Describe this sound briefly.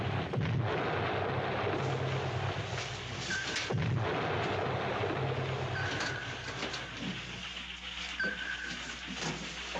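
Depth charges exploding around a submerged submarine.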